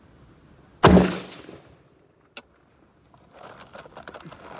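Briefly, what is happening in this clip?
Two rifle shots from a Taurus T4 fired at a distant target.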